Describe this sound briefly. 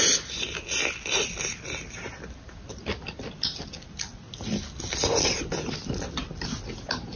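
Close-up eating sounds: chewing and biting on black bean noodles and fried pork, with many small clicks of a fork and spoon against the plate.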